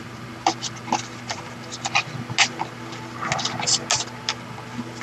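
Trading cards being flipped and slid through the hands one by one, making faint, irregular clicks and light snaps.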